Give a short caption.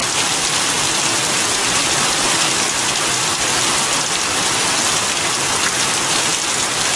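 Heavy rain mixed with hail pelting down on a street and pavement: a steady, dense hiss of drops and small hailstones striking hard surfaces, unchanging throughout.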